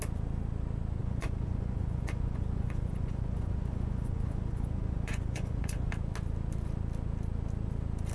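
Small irregular clicks and ticks of a precision screwdriver turning out screws in an Asus C300S Chromebook's plastic base, about ten in all and several in quick succession a little past halfway, over a steady low hum.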